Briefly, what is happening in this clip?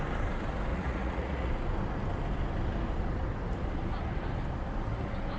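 Steady road traffic noise: cars and vans passing on a busy street, an even, continuous rumble with no single event standing out.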